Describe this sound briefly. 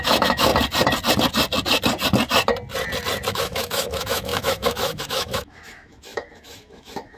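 Radish being grated by hand on a stainless-steel box grater over a steel tray.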